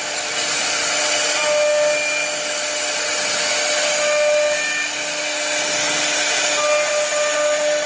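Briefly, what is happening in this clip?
CNC router spindle whining steadily as its bit carves a floral relief into a wooden board.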